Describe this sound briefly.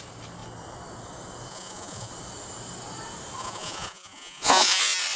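Steady drone of insects buzzing in forest.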